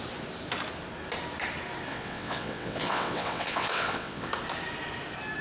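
Glass laboratory ware being handled: test tubes and a glass pipette clicking and clinking against each other and the rack in a scatter of light, sharp clicks, the loudest about two and a half and three and a half seconds in.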